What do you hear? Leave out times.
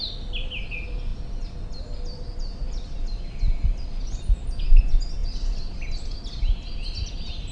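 Many small birds chirping and twittering continuously in quick overlapping calls, over a low steady background rumble.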